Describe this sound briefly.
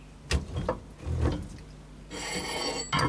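Metal plate with threaded studs being handled against a drill table and scissor jack: a few metal knocks and a dull thud.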